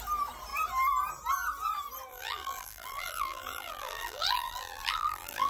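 A litter of Bernese mountain dog puppies crying all at once: many overlapping high-pitched calls that rise and fall.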